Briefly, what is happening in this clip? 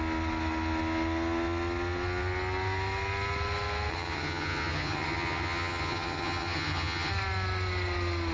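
A 2006 Kawasaki ZX-6R 636's inline-four engine at high revs on track, its pitch climbing and falling through the corners.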